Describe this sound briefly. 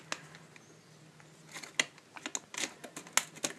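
Plastic bags crinkling and a scatter of sharp clicks and taps as a cockatiel picks at the packaging and moves about in a plastic basket.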